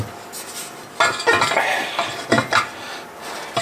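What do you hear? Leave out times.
Copper parts of a model steam boiler knocking and clinking together as they are handled and fitted by hand.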